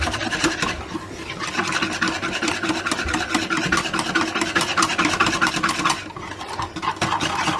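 Wire whisk beating an egg and milk mixture in a bowl: rapid, steady strokes with the wires scraping the bowl and the liquid sloshing. It eases off briefly about a second in and again around six seconds in.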